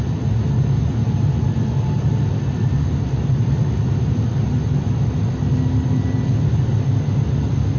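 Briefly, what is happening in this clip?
Steady low rumble of a passenger train heard from inside the carriage.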